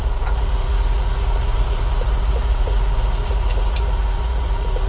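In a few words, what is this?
boat engine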